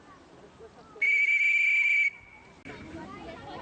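One loud, steady blast on a plastic whistle, about a second long, starting and stopping abruptly, over faint children's chatter.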